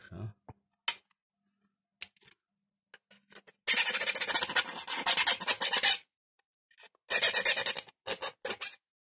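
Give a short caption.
Hand file rasping in quick back-and-forth strokes in three bouts.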